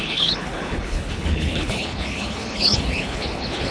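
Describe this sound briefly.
Small birds chirping, with short scattered calls over a low outdoor rumble.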